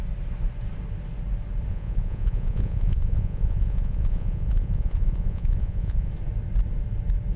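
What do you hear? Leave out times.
Steady low rumble of tyre and road noise inside a Tesla Model 3's cabin as it drives slowly over snow-covered streets on its stock 18-inch all-season tyres, with a faint steady tone above it.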